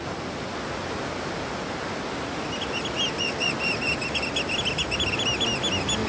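Steady coastal ambience of wind and surf-like rush, with a bird chirping in a rapid run of short calls from about two and a half seconds in.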